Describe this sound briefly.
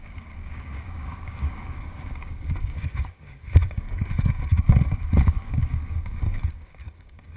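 BMX bike ridden over gravel and dirt, heard through a handlebar-mounted camera: a steady low rumble of tyres and frame shaking, with wind on the microphone, and sharp knocks and clatters from the bike hitting bumps several times.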